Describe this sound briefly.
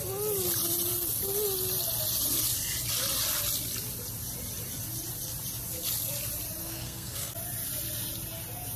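Salon shampoo-bowl hand sprayer running, water spraying onto hair and into the basin as hair dye is rinsed out.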